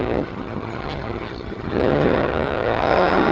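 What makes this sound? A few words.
rally car engine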